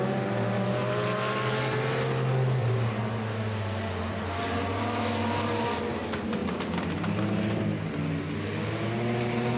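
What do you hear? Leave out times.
Engines of compact sedan race cars running laps on a dirt oval, their notes rising and falling as the drivers accelerate down the straights and lift for the turns.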